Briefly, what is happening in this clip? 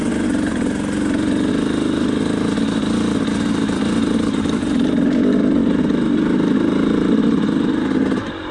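KTM 300XC two-stroke dirt bike engine revving up and down under the rider's throttle while riding rough trail.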